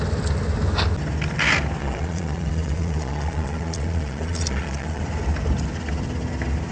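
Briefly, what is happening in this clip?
A steady low rumble on open water.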